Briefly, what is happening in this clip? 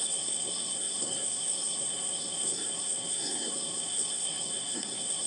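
Steady chorus of crickets and other late-summer insects, several unbroken high trills layered together.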